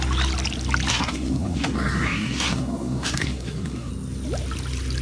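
Water splashing and sloshing loudly for about a second near the end, over a steady low hum, with light splashes and clicks before it.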